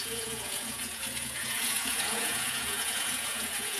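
Battered brinjal pakora slices sizzling steadily in hot oil on an iron tawa.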